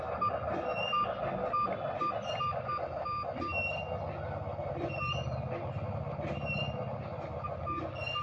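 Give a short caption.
Remote-control toy excavator's small electric drive motors and plastic gears running steadily as it crawls on its tracks. Short high beeps come and go now and then.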